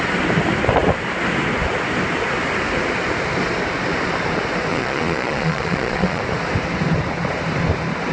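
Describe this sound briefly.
Wind blowing across the microphone and sea rushing past a ferry at sea, over a steady low hum from the ship. A few short knocks.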